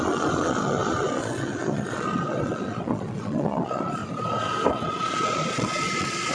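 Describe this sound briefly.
Engine and road noise from a moving two-wheeler, heard from on board.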